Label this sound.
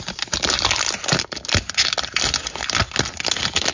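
foil wrapper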